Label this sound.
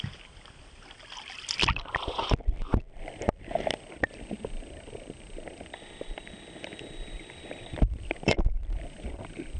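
underwater water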